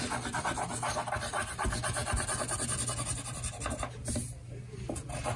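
Purple oil pastel scratching rapidly back and forth on paper in quick short strokes, faint, with a brief pause a little past the middle.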